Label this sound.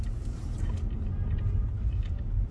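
car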